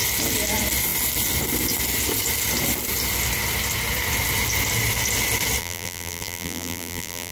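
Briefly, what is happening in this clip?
Sliced dried shiitake mushrooms sizzling in the bottom of an aluminium pot.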